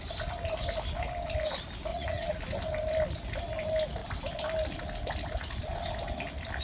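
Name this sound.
bird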